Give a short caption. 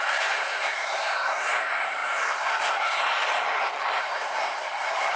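Vintage brass Max Sievert blowlamp soldering iron.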